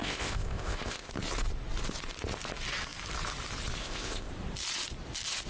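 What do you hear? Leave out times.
Slime with chocolate-sprinkle add-ins being squeezed, poked and stretched by hand, giving a dense run of small clicks and pops.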